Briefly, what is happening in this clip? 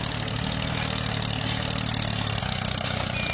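Tractor engine running steadily at an even speed, dipping briefly a few times.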